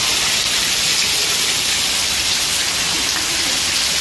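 Rain falling steadily, an even wash of drops.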